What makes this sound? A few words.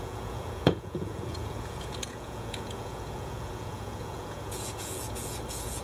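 spray can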